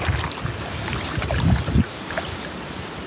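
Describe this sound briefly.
Kayak paddling in calm water: soft, irregular splashes and drips of paddle strokes, with a few low knocks.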